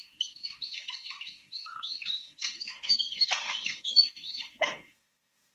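Marker squeaking and scratching on a whiteboard as a word is written: a quick run of short, high, faint squeaks that stops about four and a half seconds in.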